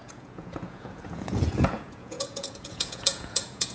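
Metal flan pan being lifted off an unmoulded flan on a ceramic plate: faint handling noise and a soft bump, then a quick run of light metallic clicks and clinks in the second half.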